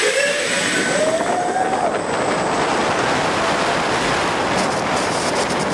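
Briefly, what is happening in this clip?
Roller coaster train running at speed on its track, heard from the front seat: the wheels rumble and the air rushes past the microphone.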